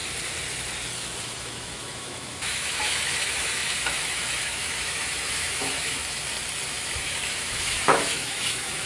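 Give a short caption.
Chicken strips sizzling steadily in a hot oiled frying pan.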